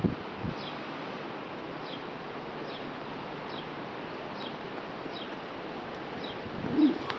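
Steady wind with leaves rustling, while a bird repeats a short, high, falling chirp about once a second. A brief louder low sound comes about seven seconds in.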